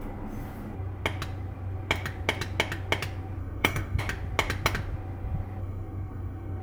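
Irregular run of short, sharp keyboard key clicks, about a dozen in a few quick clusters, over a quiet low hum.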